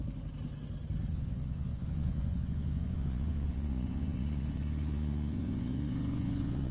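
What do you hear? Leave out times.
Harley-Davidson Road King's V-twin engine running under way.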